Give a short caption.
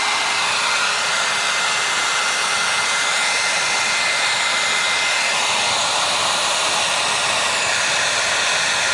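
A blower running steadily: an even rushing hiss of air with a faint high whistle held throughout.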